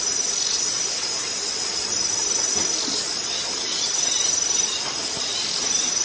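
Steady high-pitched chorus of insects trilling, with one trill breaking off and resuming every second or so.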